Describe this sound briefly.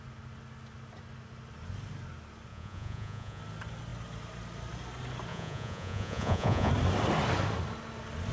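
Jeep Grand Cherokee WJ's 4.0-litre inline-six engine pulling slowly up a steep dirt climb, with the tyres crunching and scrabbling over loose dirt and gravel.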